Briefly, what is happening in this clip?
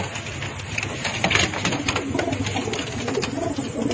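Fantail pigeons cooing, a low rolling coo that runs on.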